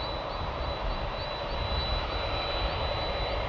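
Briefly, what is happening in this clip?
Boeing 767 jet engines idling after pushback: a steady high whine over a broad rushing hum and low rumble.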